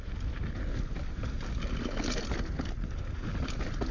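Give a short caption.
Mountain bike descending a rough dirt trail at speed: tyres running over dirt and rocks, with frequent knocks and rattles from the bike over the bumps and wind rushing over the microphone.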